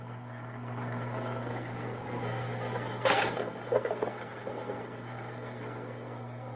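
Model train log-loader accessory running: a steady electric motor hum, with one sharp clack about three seconds in and a few lighter clatters just after as the logs are moved.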